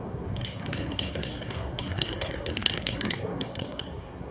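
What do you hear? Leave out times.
Aerosol can of gold spray paint being shaken.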